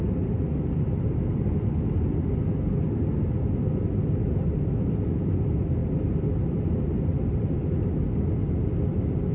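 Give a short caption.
Steady low rumble of an Airbus A321-200's IAE V2500 engines and the airflow, heard from inside the cabin.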